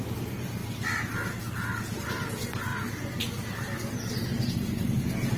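A crow cawing four times in quick succession, starting about half a second in, over a steady low hum.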